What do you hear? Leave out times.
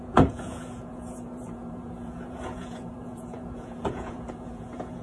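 A few knocks and clatters of kitchen items being handled on a countertop.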